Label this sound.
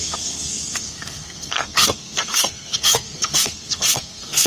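playing cards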